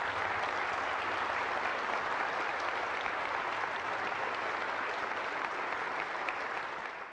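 Audience applauding steadily, then cut off abruptly just before the end.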